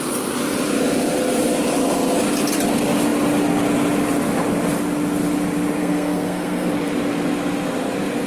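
Tracked excavator's diesel engine running steadily at close range, a continuous mechanical drone that grows a little louder about one and a half to two and a half seconds in.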